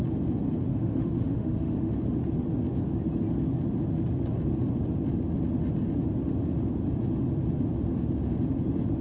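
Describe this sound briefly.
Steady in-flight cabin noise of a Boeing 767-400: the low rumble of its General Electric CF6 turbofans and the rush of airflow, heard from a window seat over the wing.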